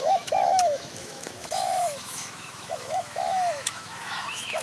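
A dove cooing over and over: short arched coos in phrases of two quick notes and a longer one, repeated about four times, with a brief higher bird call near the end.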